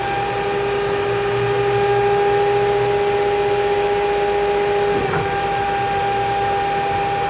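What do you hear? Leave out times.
Carer Z65H electric forklift's hydraulic pump motor whining as the mast is raised.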